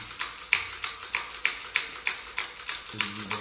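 Small wooden hand-held palanquin used in spirit-writing divination, knocking against a wooden table in a steady rhythm of about three sharp taps a second as two men sway it; the taps trace characters taken as the deity's message.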